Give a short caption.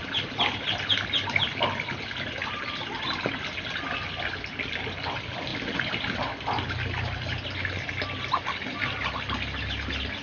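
A brood of Muscovy ducklings peeping.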